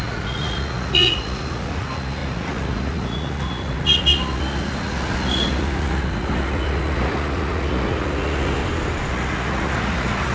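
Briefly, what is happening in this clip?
Yamaha R6 sport motorcycle with an Akrapovic exhaust running steadily while riding in city traffic, under a constant rush of wind and road noise.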